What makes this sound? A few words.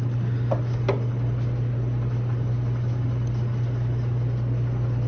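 hum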